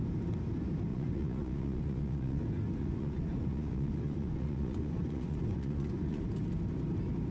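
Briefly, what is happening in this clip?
Steady cabin noise inside a Boeing 737-800 on approach: the low, even rumble of airflow and its CFM56 turbofan engines, with a faint steady high tone running through it.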